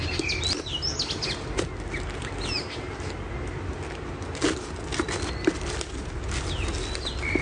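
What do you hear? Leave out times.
Paper wrapping rustling and crinkling in continual handling as shipped plants are pulled from their cardboard tubes and unwrapped. Birds chirp now and then.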